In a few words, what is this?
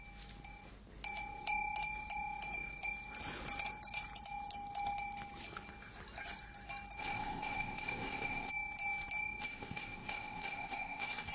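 bells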